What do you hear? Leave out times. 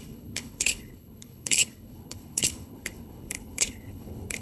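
Balisong (butterfly knife) being flipped.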